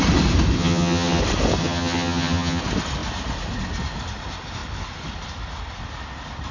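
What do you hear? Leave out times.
Union Pacific mixed freight cars (tank cars and covered hoppers) rolling past, their wheels making a steady loud rumble on the rails.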